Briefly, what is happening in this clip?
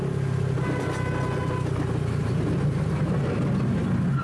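Wulai tourist trolley running along its narrow-gauge track, heard from inside a car: a steady low drone from the trolley and its wheels, with a few short high wheel squeals on the tight curves.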